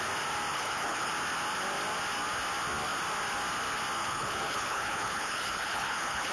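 Onboard sound of a racing motorcycle at speed: its engine running hard at high revs, pitch drifting slightly up and down, under a heavy rush of wind on the bike-mounted microphone.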